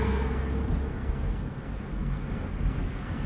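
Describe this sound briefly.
Road traffic: a steady rumble of tyres and engines along a city street, with several vehicles swelling up and fading as they pass.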